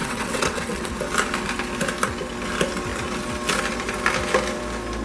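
Amzchef slow masticating juicer running: a steady motor hum with frequent irregular clicks and cracks as the auger crushes pieces of carrot, bell pepper and pineapple.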